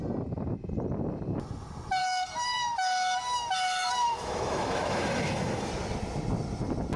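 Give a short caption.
Italian electric trains sounding two-tone horns while running through a station.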